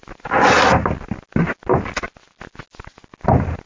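Plywood boards being handled on a worktable: a short scraping slide about half a second in, then a few light knocks and clicks as a board is set down on the other.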